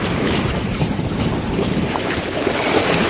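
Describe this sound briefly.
Wind buffeting the microphone: a steady, gusting rush of noise.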